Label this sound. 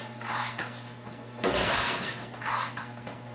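motorcycle kick-start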